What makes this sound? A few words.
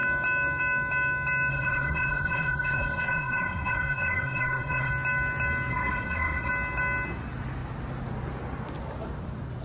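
crossing bell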